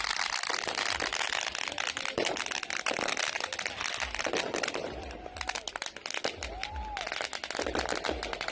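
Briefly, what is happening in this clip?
Fireworks bursting overhead.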